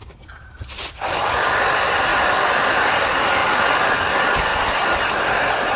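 A corded heat gun switches on about a second in and then runs with a steady blowing hiss, heating window tint film to shrink it to the curve of a car's rear glass.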